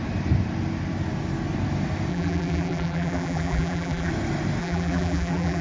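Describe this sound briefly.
Street sweeper truck working the gutter as it approaches.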